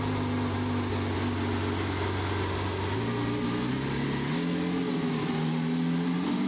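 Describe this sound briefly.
Car engine running at steady revs.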